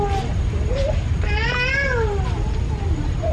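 Two drawn-out, high-pitched animal calls: a held one right at the start and a rising-then-falling one about one and a half seconds in.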